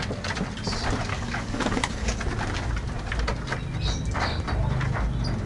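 Domestic pigeons cooing, with scattered light clicks throughout and a brief flutter of wings at the start.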